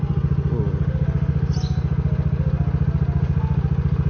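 Small single-cylinder four-stroke scooter engine idling steadily, with an even, rapid pulse of firing strokes.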